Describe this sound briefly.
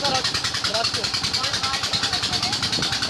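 A strong jet of water pouring and splashing into a pool in a steady rush.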